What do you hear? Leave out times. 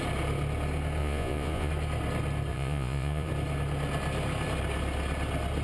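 Massey Ferguson 590 tractor's four-cylinder diesel engine running steadily, heard from inside the cab.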